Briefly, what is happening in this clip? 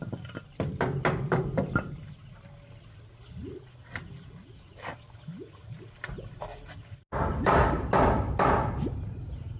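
Sharp knocks on the wooden balcony railing as it is fitted, in three short runs of strikes, the last the loudest, over a steady high drone of insects.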